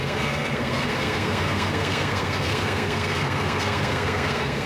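Powered sugarcane roller mill running as cane stalks are fed through its rollers and crushed to press out the juice (garapa). It makes a steady mechanical noise with a low hum.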